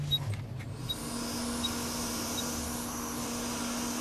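Hot air rework station with a wide nozzle starting to blow about a second in: a steady airflow hiss with a low hum under it, as it heats the board to desolder a flex cable.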